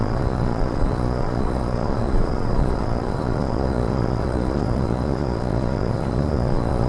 Crescent Heights, Calgary, AB, Canada - Garbage Room Bleeping
A weird refuge for the cold and tired. It was very warm in this outdoor nook, surrounded on almost all sides. This building is currently under construction, and it smells new and looks new, and no one is around. I could have fallen asleep; I should have fallen asleep. Why is the garbage room bleeping anyway?
Zoom H4n Recorder jammed under a locked door